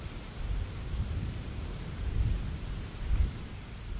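Thunder rumbling low, swelling a few times, over the steady hiss of rain.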